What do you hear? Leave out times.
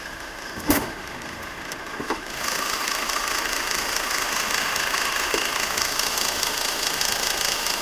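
Tata Indica Vista's 1.3 Quadrajet diesel engine idling steadily.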